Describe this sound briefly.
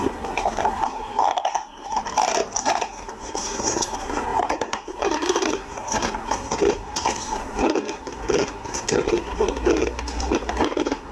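Crushed ice being chewed, close up.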